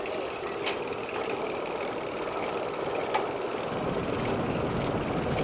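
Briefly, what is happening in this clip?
A steam-engine-driven sawmill running steadily, with a few sharp knocks.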